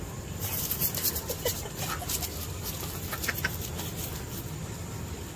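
Domestic ducks giving a few short, soft calls, scattered through the middle, over a steady low hum.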